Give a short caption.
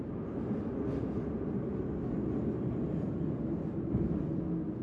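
Metro train running through the tunnel, heard from inside a crowded car: a loud, steady rumble of wheels on rails and car body.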